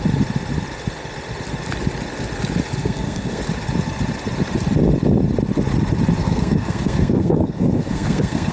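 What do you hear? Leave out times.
Electric skateboard rolling on an asphalt road: a continuous rough rumble from the wheels on the road surface that swells and eases, with a faint steady whine above it.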